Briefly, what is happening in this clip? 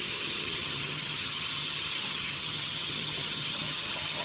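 Night-time insect chorus: a steady high hiss with a faint, evenly pulsing trill above it.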